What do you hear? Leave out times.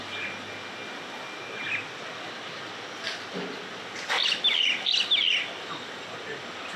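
A bird chirping.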